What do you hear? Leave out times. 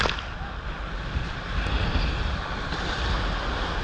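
Rushing, churning whitewater of a river in flood, heard from a kayak in the rapids, with wind buffeting the microphone.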